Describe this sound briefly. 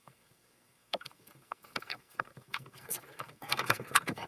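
Handling noise: irregular rustling, clicks and knocks as things are picked up and moved.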